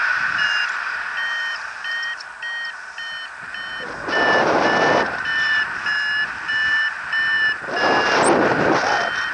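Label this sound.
variometer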